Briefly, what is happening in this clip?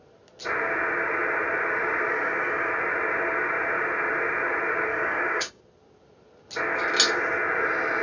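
Receiver hiss and static from a Yaesu FT-450D transceiver's speaker, tuned to 27.565 MHz on the 11-metre band.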